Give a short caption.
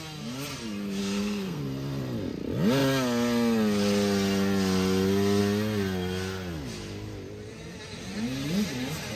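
Dirt bike engines revving hard and unevenly, their pitch surging up and down again and again as the throttle is worked, typical of bikes clawing for grip on a muddy hill climb.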